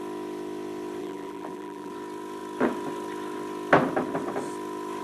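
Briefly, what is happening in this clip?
A small motor runs steadily, giving a constant multi-pitched hum. Five sharp knocks from the framing work cut through it.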